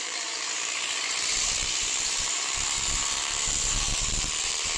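Motorcycle engines running, with a loud, steady hiss of noise and a deeper rumble that swells through the middle seconds; the sound cuts off suddenly at the very end.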